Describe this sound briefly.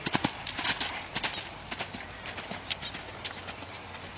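Hoofbeats of a black two-year-old Quarter Horse filly cantering on a lunge line over a sandy dirt pen floor.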